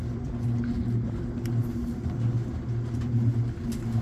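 Aerial cable car cabin riding along its cables: a steady low rumble with a wavering hum and a few faint clicks.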